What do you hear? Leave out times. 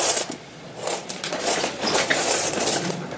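Irregular metallic clinking and rattling.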